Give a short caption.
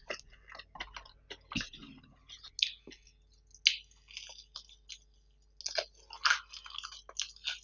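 Close-miked chewing with many sharp, irregular crunches: mouthfuls of rice, squid in chilli sambal and crispy fried sides being eaten.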